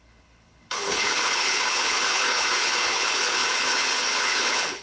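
Small personal bottle blender blending celery into juice: the motor starts suddenly about a second in, runs steadily for about four seconds, and winds down near the end.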